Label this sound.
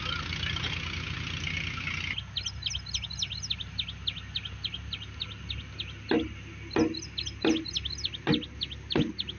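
knocking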